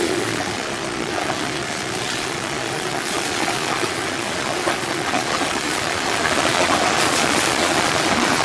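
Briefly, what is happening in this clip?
Small passenger ferry under way, its engine droning steadily beneath the rush and splash of its bow wave washing along the hull, with some wind on the microphone.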